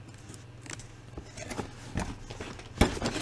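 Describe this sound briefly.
Cardboard toy-set box being handled and opened, with scattered light clicks and rustles.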